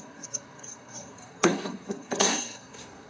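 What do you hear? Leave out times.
Metal hand tools and engine parts clinking while the crankshaft timing gear is fitted: a few light clicks.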